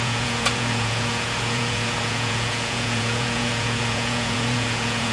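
Steady room hum and hiss, with one light click about half a second in as a screwdriver works screws into the cast-iron lathe gearbox housing.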